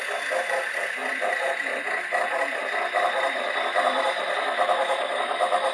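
HO scale model freight trains, including an N&W class A steam locomotive, running on Kato Unitrack: a steady clatter of small wheels on track with a motor whir.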